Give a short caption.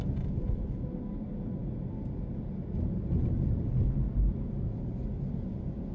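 Steady engine and tyre rumble of a car driving along a paved road at moderate speed.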